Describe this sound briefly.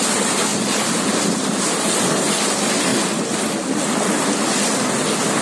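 Wind buffeting the microphone over the steady wash of choppy sea water, gusting a little throughout.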